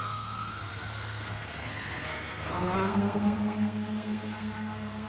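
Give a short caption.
Radio-controlled model Airbus A400M's four propeller motors spooling up on the takeoff run, several whining tones rising in pitch.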